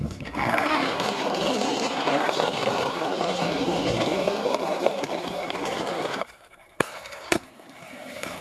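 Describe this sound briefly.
Stunt scooter wheels rolling over rough asphalt, a steady grinding noise in two long runs with a short break between them.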